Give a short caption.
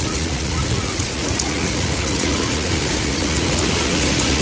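Steady rain falling.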